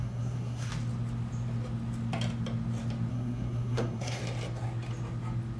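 A knife scraping and clicking against a metal muffin tin as stuck bacon bowls are pried loose: several separate scrapes, with the sharpest click near the end. A steady low hum runs underneath.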